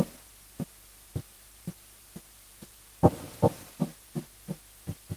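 Mutable Instruments Clouds granular processor, fully wet, putting out short pitched blips. A faint series at about two a second dies away, then a little past halfway a louder series begins that speeds up into a flutter as it fades.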